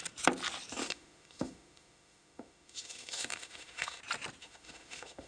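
A small folded paper instruction leaflet being handled and unfolded, rustling and crinkling in two spells, with a single light tap about one and a half seconds in.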